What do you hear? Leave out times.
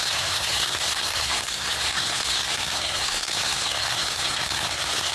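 Egg curry sizzling in the pan: a steady hiss with fine crackles.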